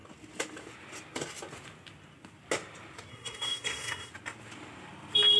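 Handling noise from a fluffy Spitz puppy held right against a phone: scattered clicks and rustles of fur brushing the microphone. Near the end comes a brief, loud, high-pitched squeak.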